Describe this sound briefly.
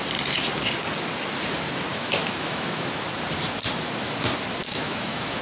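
Small hard plastic Re-Ment miniature toy pieces being handled.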